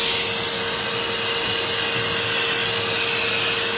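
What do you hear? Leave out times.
Vacuum cleaner sucking loose pet hair and small debris off a tile floor through its hose.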